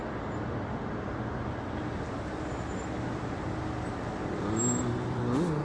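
Road traffic: a steady rush of passing cars, with one engine rising in pitch as it speeds up near the end.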